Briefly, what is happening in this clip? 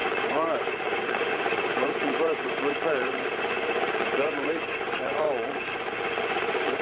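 Small electric air compressor, its cast aluminum head repaired by welding, running with a steady mechanical hum.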